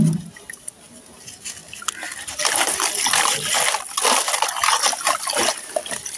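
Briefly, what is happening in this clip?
Gritty, dusty chunks crumbled by hand into a plastic tub of water, grains and pieces falling into the water in irregular bursts, with a couple of louder splashes where bigger pieces drop in.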